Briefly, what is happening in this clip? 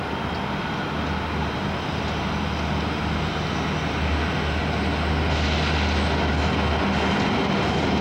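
Diesel-electric freight locomotives, Conrail and CSX units, passing close by with their engines droning.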